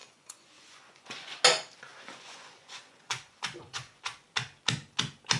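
Stone pestle pounding a chili, lemongrass and shallot paste in a stone mortar. A few scattered knocks with one louder knock about one and a half seconds in, then a steady run of strikes about three a second through the second half.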